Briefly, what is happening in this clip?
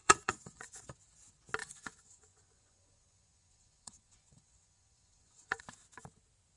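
Handling noise.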